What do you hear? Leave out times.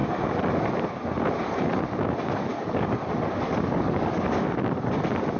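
Indian Railways passenger coaches rushing past at speed: a loud, steady rumble and clatter of wheels on rail.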